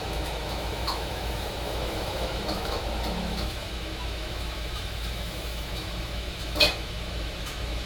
Xinsheng St., Tamsui Dist., New Taipei City - In the restaurant
In the restaurant
New Taipei City, Tamsui District, 新生街3巷27號, 20 August 2015